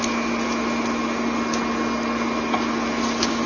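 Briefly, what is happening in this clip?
Egg-coated sausage slices sizzling gently in oil in a frying pan, over a steady electrical hum. Light clicks and taps of wooden chopsticks and a plastic spatula against the pan as the slices are turned.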